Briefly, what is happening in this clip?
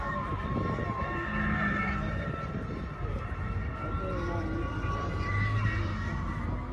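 Outdoor car-show background: a distant car engine running with slow rises and falls in pitch, over a steady low rumble and indistinct voices.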